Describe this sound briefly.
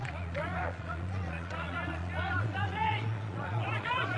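Several voices shouting and calling out across an Australian rules football field during play, short overlapping calls throughout, over a steady low hum.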